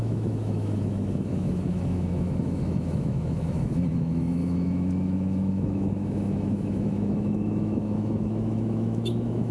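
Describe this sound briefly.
Kawasaki Z900's inline-four engine running under way.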